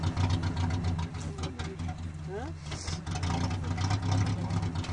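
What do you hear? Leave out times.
Steady drone of a light aircraft's piston engine heard from inside the cabin.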